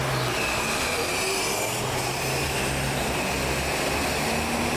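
Steady rush of traffic through slushy, hail-strewn floodwater: cars and a box van driving through it, tyres sloshing and spraying water, with engines running underneath.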